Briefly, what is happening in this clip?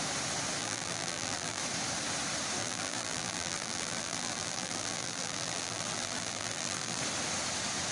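Waterfall pouring over rock ledges and splashing into a pool below: a steady, unbroken rush of water.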